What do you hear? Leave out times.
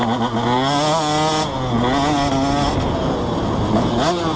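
Husqvarna TC 125 single-cylinder two-stroke motocross engine under way, its pitch rising and falling again and again as the throttle opens and closes and the rider shifts gears.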